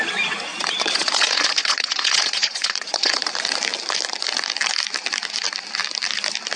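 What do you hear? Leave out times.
Birds calling over a quiet natural ambience.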